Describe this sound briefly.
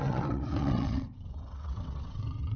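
Lion roaring.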